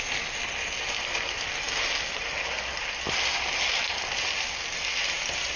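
Beef burger patties frying in hot oil in a nonstick pan: a steady sizzle with scattered small crackles.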